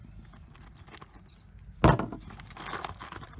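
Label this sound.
stones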